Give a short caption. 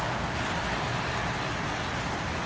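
O gauge model train running on its track.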